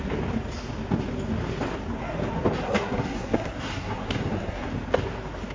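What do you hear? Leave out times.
Indistinct room noise from a seated audience: faint murmuring with scattered knocks and shuffling, over a steady low hum.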